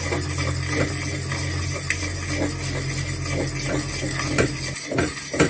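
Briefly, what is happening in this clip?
A metal spoon stirring and knocking against the side of a stainless steel pot of hot milk.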